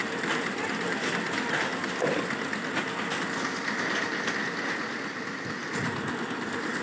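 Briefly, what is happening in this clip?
Incense-stick making machinery running, a steady mechanical clatter of rapid clicks over a hum, with a couple of sharper knocks.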